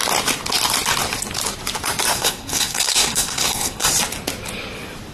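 Foil wrapper of a Yu-Gi-Oh trading-card booster pack crinkling and crackling in quick, irregular bursts as it is handled and torn open. The crackling thins out and stops near the end.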